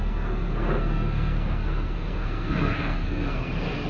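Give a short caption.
Steady low engine rumble of vehicles with faint high whining tones.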